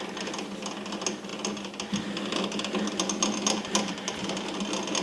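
A 60-degree threading tool bit dragged across a metal dial collar on a lathe, scribing an index line a little deeper: a rapid, scratchy run of small ticks and scrapes over a steady low hum.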